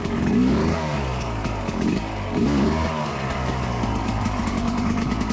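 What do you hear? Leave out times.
Dirt bike engine running, revved up and down several times.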